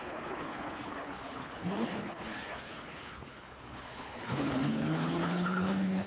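Lancia Stratos Stradale's Ferrari Dino V6 engine driven hard: a short blip of revs about two seconds in, then a loud engine note climbing steadily for nearly two seconds that cuts off abruptly as the throttle is released.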